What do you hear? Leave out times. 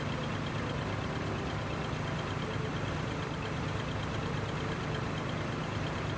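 Large diesel truck engine idling steadily, a constant low rumble.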